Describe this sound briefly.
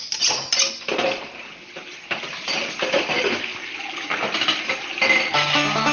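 Clattering of dishes, pots and cutlery.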